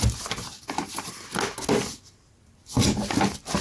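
Thin plastic packaging rustling and cardboard being handled as a hand rummages inside a box, in short irregular bursts with a brief pause about halfway through.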